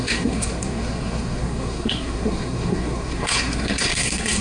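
Eggshell cracking and being pulled apart by hand: a few light clicks, then a quick cluster of crisp crackles about three and a half seconds in as the shell splits open.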